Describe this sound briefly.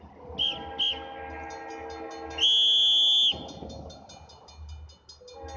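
Diesel locomotive's multi-chime air horn sounding long blasts as the train nears the grade crossing.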